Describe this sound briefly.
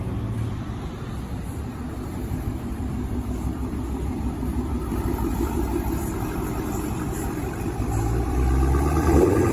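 A car engine revving and accelerating hard.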